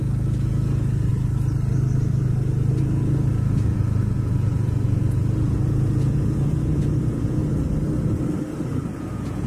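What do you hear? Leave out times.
Motorbike engine running steadily while riding, with road noise.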